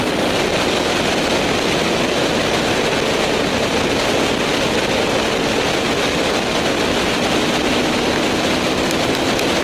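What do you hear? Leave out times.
Heavy wind rush over the microphone of a moving motorcycle.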